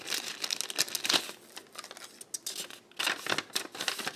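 Thin clear plastic bag crinkling in irregular spurts as hands handle it and work it open.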